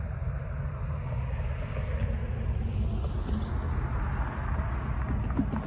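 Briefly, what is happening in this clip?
Wind buffeting the microphone as a steady low rumble.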